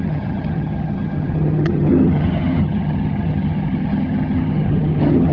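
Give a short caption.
Volvo 140 excavator's diesel engine running steadily.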